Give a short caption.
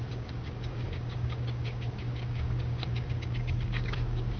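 Plastic spatula scraping depilatory cream and hair off the skin of an armpit.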